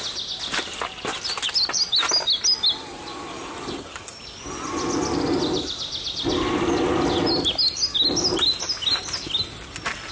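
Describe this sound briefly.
Small birds chirping in about four short bursts of quick high notes, over scattered sharp crackles of an open wood cooking fire.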